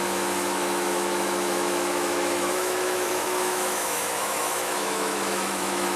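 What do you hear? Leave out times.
Wood-Mizer LT40 portable bandsaw mill running at full speed as the saw head cuts through a log.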